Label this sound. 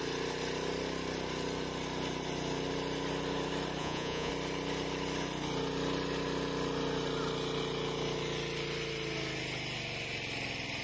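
petrol engine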